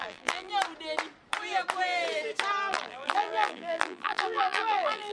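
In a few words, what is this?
clapping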